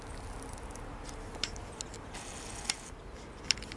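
Footsteps on a forest floor littered with dead leaves and fallen branches, with four sharp cracks underfoot spaced about a second apart, over a faint steady hiss.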